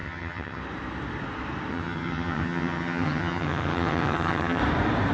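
A motor vehicle passing on a nearby street: steady engine and road noise that slowly builds over several seconds and starts to ease near the end.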